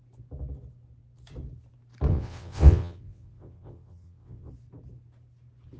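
Laptop in a hard plastic snap-on shell case knocking and thunking against a table as it is handled and set down. There are a few light knocks, then two loud thunks about two and two and a half seconds in, followed by faint clicks and taps as hands press the shell to clip it on.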